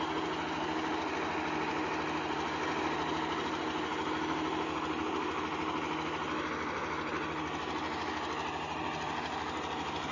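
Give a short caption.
Ursus 1201 tractor's six-cylinder diesel engine running steadily as its front loader pushes a pile of hay.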